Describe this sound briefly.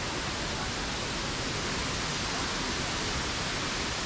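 The steady rush of Tortum Waterfall's falling water, heard close as a dense, even noise.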